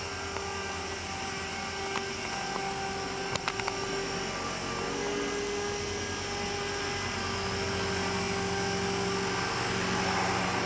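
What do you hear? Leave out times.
Small electric RC helicopter, an Esky EXI 250 with a 5000 kV brushless motor on 2S, in flight: a steady high motor and gear whine over the whir of the rotor blades, swelling a little as it manoeuvres.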